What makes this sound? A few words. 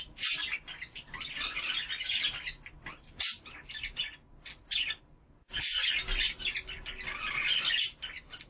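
budgerigar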